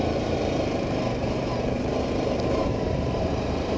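Single-cylinder ATV engine running steadily at an even cruising pace on a dirt trail.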